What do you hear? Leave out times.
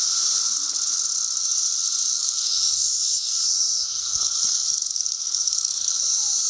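Dense chorus of male 17-year periodical cicadas (Brood X) singing.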